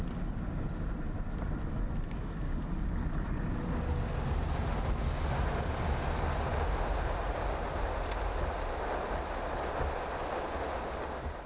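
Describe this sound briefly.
Steady low rumble of a car driving, heard from inside the cabin: engine and road noise.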